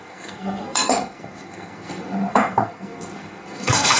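Metal spoon clinking against a stainless steel mixing bowl: three separate sharp clinks, then quicker tapping and scraping near the end as the spoon starts beating an egg.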